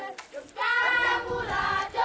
Damba Primary School, Binga, Zimbabwe - We welcome you...
…we are witnessing an award ceremony at Damba Primary School, a village in the bushland near Manjolo… the village and guest are gathered under the largest tree in the school ground… pupils are marching into the round in a long line welcoming all singing …